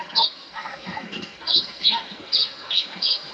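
Birds chirping: about seven short, high calls at irregular spacing over a soft background hiss.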